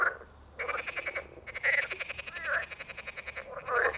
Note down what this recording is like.
A great Sunday. It is warm. Aydos Forest road again I’m falling. After a 30 minute walk down the road to the lake I’m having with this great landscape. On Sunday everyone for being here for a picnic or a walk. While touring around the lake, frogs, ducks and geese I hear. I press my dick set the record just audio recording. Enjoyable listening.